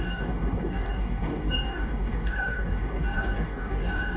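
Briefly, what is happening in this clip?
Approaching diesel commuter train.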